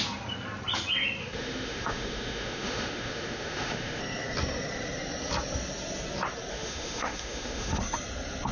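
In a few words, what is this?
dishes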